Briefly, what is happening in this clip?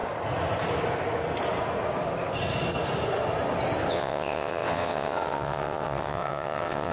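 Badminton rackets striking shuttlecocks, a string of sharp clicks, with sports shoes squeaking briefly on a hardwood gym floor. All of it echoes in a large sports hall.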